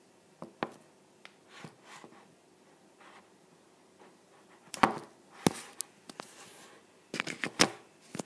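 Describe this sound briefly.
Irregular sharp clicks and knocks from a tablet and a paint marker being handled over a paper drawing.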